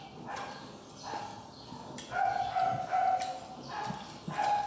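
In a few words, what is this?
dog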